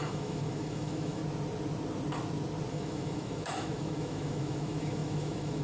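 A metal spoon clicking against a small glass jar and bowl four times while spreading a soft topping, the loudest click about three and a half seconds in, over a steady low hum.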